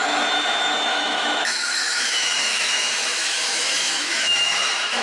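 Cordless circular saw for metal cutting through a metal drywall profile: a loud, steady high whine over a rasping cut. The whine drops slightly in pitch about two seconds in, and the sound fades near the end.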